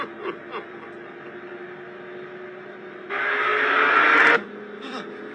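Car engine running with a steady drone, then a loud rush of car noise, its pitch rising slightly, about three seconds in that cuts off abruptly about a second later.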